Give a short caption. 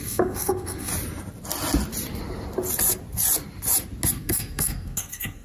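A bench chisel paring thin shavings off the face of a wooden tenon: a series of short scraping cuts with small clicks between them.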